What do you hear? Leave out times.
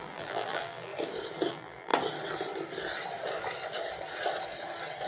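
A metal spoon stirring liquid in a steel pot, scraping against the pot.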